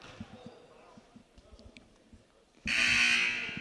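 A gym scoreboard horn sounding once, a loud buzzy blast of about a second near the end, dying away in the hall's echo. Before it there are only faint court sounds.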